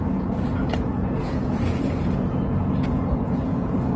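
Steady low background hum, with a few faint, short clicks.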